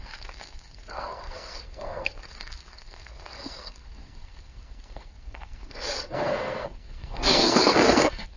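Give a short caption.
A person eating noodles close to the microphone: several loud, drawn-out slurps of noodles.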